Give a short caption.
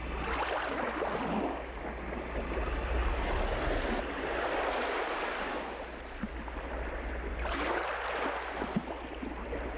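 Ocean surf.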